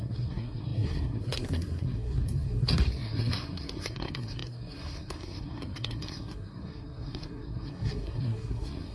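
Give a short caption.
Road and engine noise inside a moving car's cabin: a steady low rumble, with scattered light clicks and rattles.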